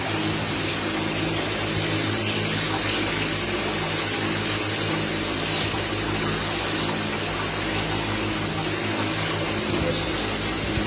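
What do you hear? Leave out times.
Aquarium aeration: the steady low hum of an air pump with bubbles streaming from the air stones, and a few brief clicks.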